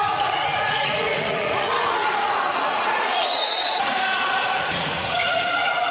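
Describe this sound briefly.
Live futsal play in an echoing sports hall: the ball thudding off feet and the wooden court while players and spectators call out.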